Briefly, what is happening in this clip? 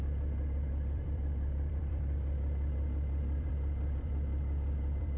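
Semi truck's diesel engine idling, a loud steady low drone with no change.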